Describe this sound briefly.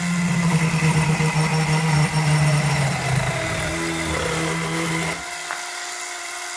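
Homemade 12-volt chainsaw, driven by a Bear Claw electric winch motor, running with a steady whine.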